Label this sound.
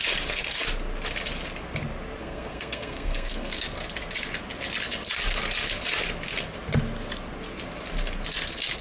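card pack wrapper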